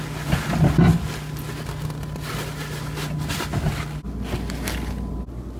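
A cloth rubbing and rustling as it wipes a microwave's front panel, with one sharp knock about a second in, over a low steady hum.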